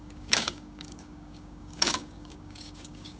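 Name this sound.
shrinker stretcher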